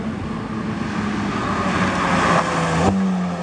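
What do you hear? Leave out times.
McLaren 720S twin-turbo V8 supercar driving at speed on a circuit.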